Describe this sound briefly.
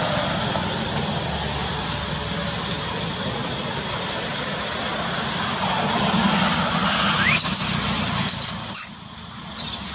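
Steady low rumble of a motor vehicle engine.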